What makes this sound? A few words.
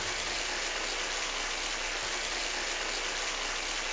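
audience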